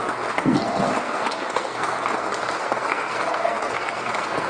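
Church congregation applauding: many people clapping steadily together.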